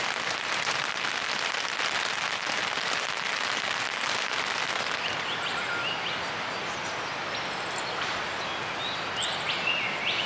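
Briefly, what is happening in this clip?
Steady rain falling, a dense patter of drops.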